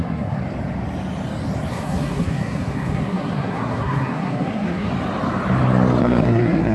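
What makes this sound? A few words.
road traffic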